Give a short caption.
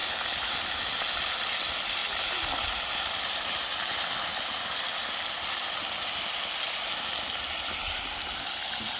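Meat patties sizzling in hot fat in a wide black pan over a wood fire.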